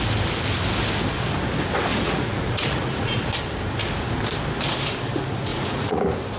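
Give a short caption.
Packaging being handled: a cardboard shoebox set down on bubble wrap, its lid opened and tissue paper pulled back from the sneaker. This gives scattered rustles, crinkles and knocks.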